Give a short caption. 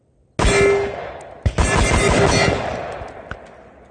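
5.56 rifle firing at a steel armor plate.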